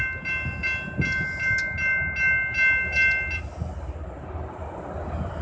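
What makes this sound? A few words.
train bell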